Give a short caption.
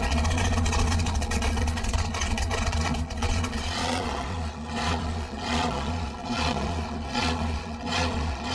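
Chevrolet Camaro Z28's V8 engine being started.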